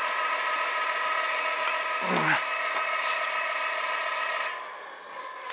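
A planetary-geared e-bike hub motor spins freely on a test stand, giving a steady whine of several tones with a slight grinding that is typical of its internal gears. The whine drops in level about four and a half seconds in.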